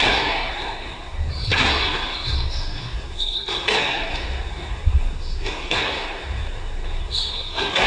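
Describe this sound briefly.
A squash rally.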